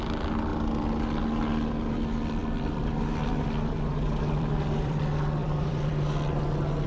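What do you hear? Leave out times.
Propeller aircraft flying low past overhead.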